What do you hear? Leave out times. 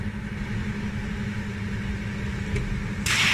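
.22 rimfire shots from a BSA Martini target rifle.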